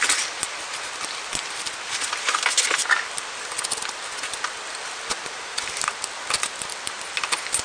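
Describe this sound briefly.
Stanley utility knife blade scoring the wood around a bowtie inlay's outline: faint, irregular scratches with light clicks.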